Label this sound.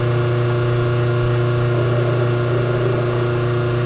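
espresso machine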